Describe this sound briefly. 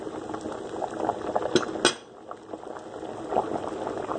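Rice boiling hard in a pot of water, a busy bubbling and spattering.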